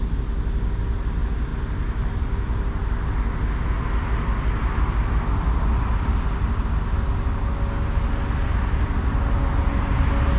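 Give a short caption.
Highway traffic: vehicles pass one after another, each one's tyre noise swelling and fading, over a steady low rumble.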